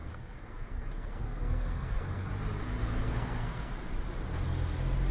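A small kei truck driving along the street close by: a low engine drone with tyre noise on the road, loudest near the end.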